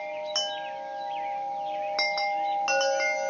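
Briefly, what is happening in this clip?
Wind chimes ringing, struck at irregular moments, several tones ringing on and overlapping.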